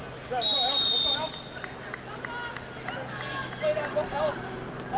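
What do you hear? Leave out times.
Shouting voices of players and coaches calling out across a soccer pitch in short bursts, over a steady low hum.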